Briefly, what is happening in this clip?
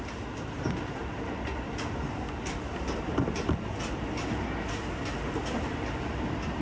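Shin-Keisei Line local electric train running, heard from inside the carriage: a steady rumble of wheels on rail with scattered clicks and knocks.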